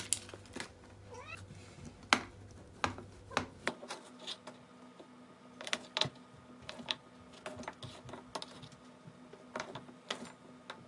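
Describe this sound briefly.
Kitchen knife cutting a block of mochi on a plastic cutting board: sharp, irregular taps of the blade meeting the board.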